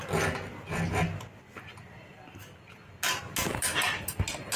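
Ceiling fan's metal downrod and safety wire being handled and fitted together: a quiet stretch, then a quick run of sharp clicks and knocks starting about three seconds in.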